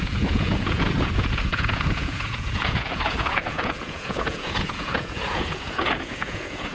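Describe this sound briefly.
Wind buffeting the microphone of a Kona Process 153 CR DL mountain bike ridden fast down a dirt trail, with the tyres on the dirt and the bike rattling and knocking over rough ground.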